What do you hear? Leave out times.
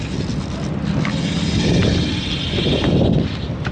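Wind rumbling on the microphone in gusts, with a faint high hiss and a few light clicks.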